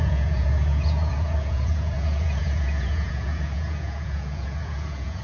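A steady low engine hum, like a motor vehicle idling, with a few faint high bird chirps over it.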